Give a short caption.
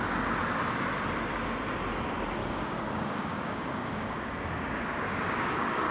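Road traffic noise: a steady hiss of passing cars that swells toward a peak.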